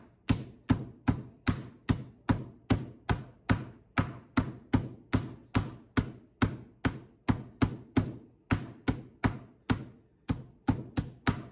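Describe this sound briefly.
Meat mallet pounding venison backstrap steaks sealed in a plastic bag on a cutting board to tenderize them. After some faint rustling and handling.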